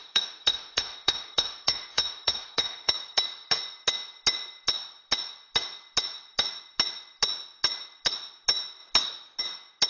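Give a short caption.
Hammer striking a metal plate to drive a sealed bearing onto a snowmobile axle shaft held in a vise.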